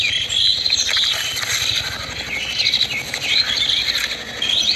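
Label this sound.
bird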